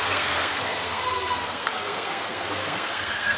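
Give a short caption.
Steady rushing noise of outdoor ambience, with a few faint short high tones.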